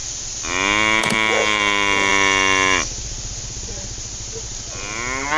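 A cow mooing: one long moo lasting about two seconds, then a second moo that begins near the end, rising in pitch. A sharp click sounds early in the first moo.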